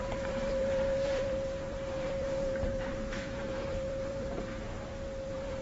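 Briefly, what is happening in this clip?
A singing bowl ringing on after being struck, one long steady tone.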